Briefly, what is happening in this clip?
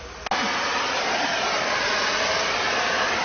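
Oxy-fuel cutting torch hissing steadily as it cuts at the steam locomotive's rusted boiler casing.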